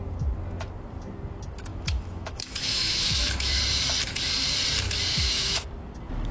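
Small clicks of a film camera being handled and closed. About two and a half seconds in, a loud motor whirs for about three seconds and stops, typical of the camera's motor winding newly loaded film to the first frame.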